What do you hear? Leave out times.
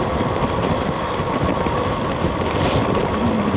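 Road bike rolling along a rough, patched tarmac path: a steady rumble and hiss from the tyres and the moving air.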